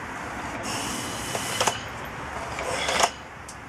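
Compressed-air-driven, flywheel-assisted generator prototype running: a burst of compressed air from its push-button air blower hisses for about a second, and there are sharp clicks about two and three seconds in.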